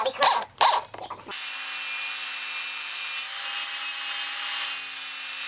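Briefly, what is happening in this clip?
Angle grinder with a cut-off disc cutting through a wooden knife-handle block and the metal inside it, a steady run with a high whine that wavers up and down as the load changes.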